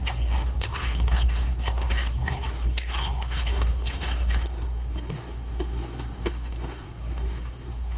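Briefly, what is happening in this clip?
Frost being scraped out of a freezer with a metal spoon and crunched.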